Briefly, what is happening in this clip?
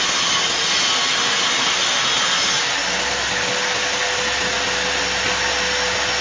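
Table-mounted circular saw running and ripping plywood boards: a loud, continuous whine of the spinning blade with the hiss of it cutting through the wood. Its tone shifts several times as boards are fed through and cuts start and finish.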